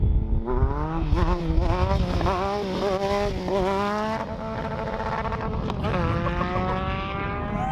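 2012 Triumph Speed Triple R's inline three-cylinder engine revving hard under acceleration, its pitch climbing in several quick steps as it goes up through the gears. After a short easing it holds a steady, slowly rising note, then drops sharply in pitch near the end as the bike goes past.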